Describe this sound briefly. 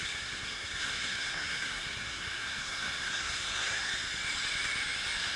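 Radio-controlled 2WD electric short-course trucks racing on a dirt track: a steady high whine and hiss from their motors and drivetrains, with faint rises and falls in pitch as the trucks speed up and slow down.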